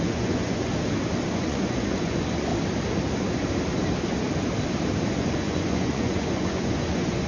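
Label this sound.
noise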